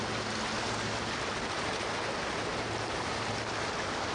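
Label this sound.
waves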